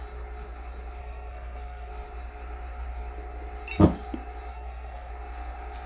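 Low, steady background hum, with a single short knock about three and a half seconds in.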